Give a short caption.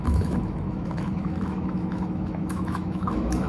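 Close-miked chewing of beef bulalo, with small sharp mouth clicks scattered throughout, over a steady low background hum.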